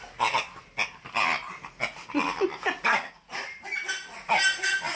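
A dog making short, irregular grunts and noises while playing with a rubber toy held in its mouth.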